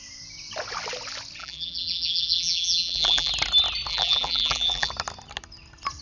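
Small birds chirping in quick, repeated falling chirps, over a light trickle of water poured from a tiny bucket onto sand.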